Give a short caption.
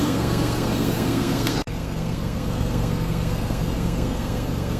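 A steady low mechanical hum with an even hiss.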